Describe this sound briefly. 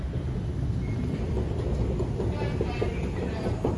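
London Underground escalator running: a steady low rumble with faint clacking from the moving steps and handrail.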